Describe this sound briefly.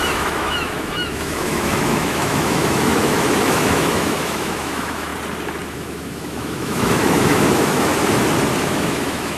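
Small waves breaking and washing up a sandy beach.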